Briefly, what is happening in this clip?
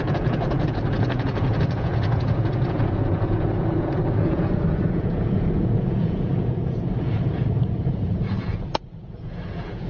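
Automatic tunnel car wash heard from inside the car's cabin: a loud, steady rush of water and soap spraying and washing equipment working over the car.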